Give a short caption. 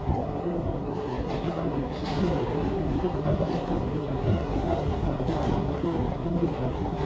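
R62A subway train running along the track, heard from on board: a steady rumble of wheels on rail, with occasional clacks over rail joints.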